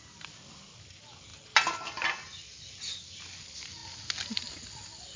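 Shovelful of sand thrown onto a wire-mesh sand screen: a sudden loud hit about one and a half seconds in, then a short rattling hiss as the sand sifts through the mesh. A few lighter taps and scrapes follow.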